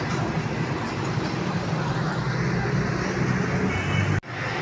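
Busy road traffic: trucks, motorcycles and motor-rickshaws passing with a steady low engine hum. The sound drops out abruptly for a moment about four and a half seconds in.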